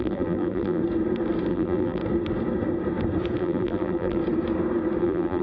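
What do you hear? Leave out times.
Steady wind and road noise from a camera mounted on a road bike riding at about 23 km/h on asphalt, with a constant hum throughout.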